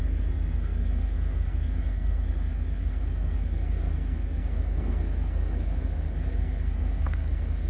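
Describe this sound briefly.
Steady low rumble of an idling diesel engine, unchanging throughout.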